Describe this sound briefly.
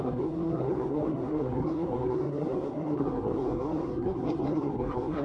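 Steady cabin noise of a Boeing 737-400 in flight, heard beside the wing-mounted CFM56-3 turbofan: a constant engine drone mixed with rushing airflow.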